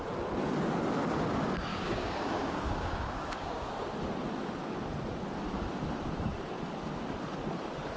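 Ocean surf washing and breaking over rocks, with wind buffeting the microphone; a wave surges up about half a second in. Two sharp clicks sound, one just under one and a half seconds in and another about two seconds later.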